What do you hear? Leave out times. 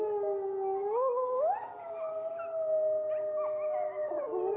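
A pack of red wolves howling together: several long, drawn-out howls at different pitches overlap, each sliding up or down in pitch now and then.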